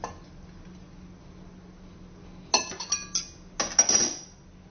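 Stainless-steel pot and pot-gripper tongs clinking and clattering as they are set down, in two short bursts about two and a half and three and a half seconds in, the second louder, each with a brief metallic ring.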